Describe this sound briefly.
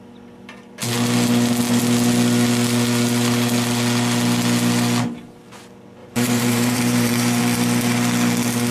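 AC stick welder burning a 3/32-inch 6013 rod to tack sheet metal.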